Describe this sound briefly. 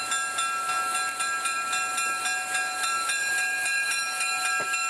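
A steam locomotive and its passenger cars passing at close range, with high, steady ringing tones held over the train noise for most of the time.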